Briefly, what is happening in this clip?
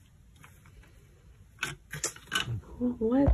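Paper envelope and banknotes being handled.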